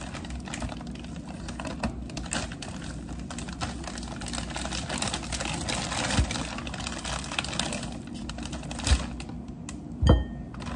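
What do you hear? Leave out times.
Kitchen food-prep handling: a knife and dishes clinking and knocking on a stone counter, a few sharper knocks scattered through, with the rustle of a plastic grocery bag between them.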